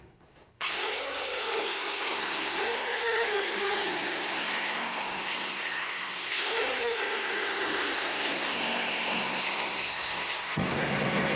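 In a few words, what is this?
electric drill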